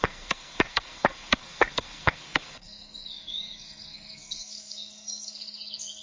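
A regular train of sharp clicks, about four a second, over a hiss: a Leisler's noctule's echolocation calls made audible through a bat detector. About three seconds in they give way to woodland birdsong, many chirps and quick trills.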